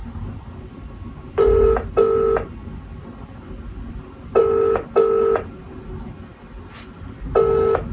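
A phone's ringing tone heard through its loudspeaker: the British double ring, two short buzzes, repeating three times about every three seconds. The line is ringing and has not yet been answered.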